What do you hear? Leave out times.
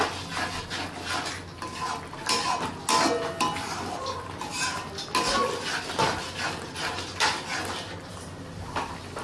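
Metal spoon clinking and scraping against a kadhai while stirring, with scattered knocks of kitchen utensils.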